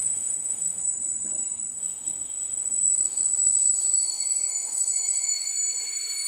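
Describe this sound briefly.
Freight train of container flat wagons rolling past, the wheels rumbling on the rails with a steady high-pitched squeal.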